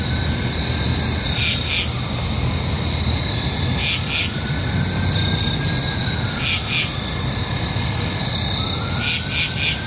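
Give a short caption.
Steady high-pitched chirring of night insects.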